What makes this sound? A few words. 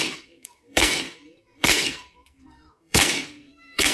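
rifle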